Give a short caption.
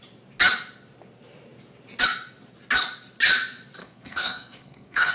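French bulldog puppy yapping at play: a string of about seven short, high-pitched yaps, irregularly spaced, some close together.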